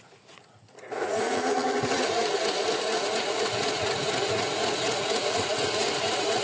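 X-Shot Insanity Ragefire battery-powered, motorized chain-fed dart blaster starting up about a second in: the motor revs up with a rising whine over about a second, then the blaster fires full-auto with a steady mechanical running and a rapid repeating rattle.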